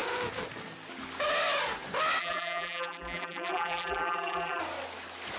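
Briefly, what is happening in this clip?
Elephants trumpeting: a string of five drawn-out, high-pitched calls.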